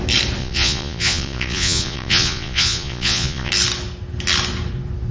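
Hand ratchet wrench worked in short, quick strokes, about eleven rasping ratchet strokes at a little over two a second, snugging bolts down by hand.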